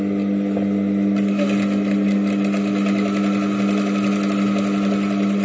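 Industrial flatbed sewing machine starting up and stitching a seam through cotton fabric at a steady speed: a constant motor hum with fast, even needle ticking.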